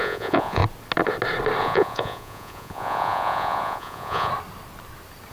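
Wet mesh fish trap being shaken and handled over a stream: a quick run of sharp taps and rattles, then water splashing and running out of the net about two and a half seconds in.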